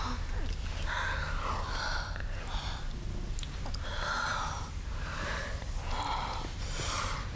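A woman's heavy breathing with soft gasps, a breath roughly every second, over a steady low hum.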